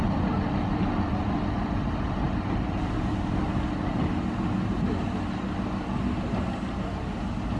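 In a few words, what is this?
diesel locomotive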